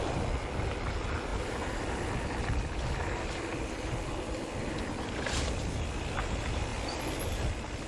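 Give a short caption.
Wind buffeting the camera microphone as a mountain bike rolls down a dirt singletrack, with a steady rumble of tyres on the trail and a few sharp clicks and rattles from the bike.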